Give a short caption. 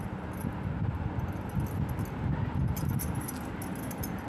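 Glass bangles on the wrist clinking and jingling lightly in short, irregular clicks, with uneven low bumps and rubbing from hands working wet papier-mâché.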